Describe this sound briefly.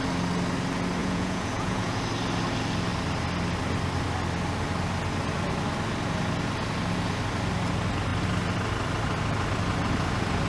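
Narrow-gauge diesel locomotive's engine running steadily as it approaches and passes, growing louder.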